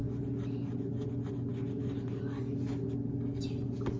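Pencil scratching on paper in short strokes while drawing lines, faint over a steady low hum.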